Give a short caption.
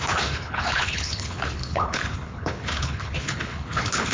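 Sanding block being worked by hand over wet single-stage automotive paint to flatten runs.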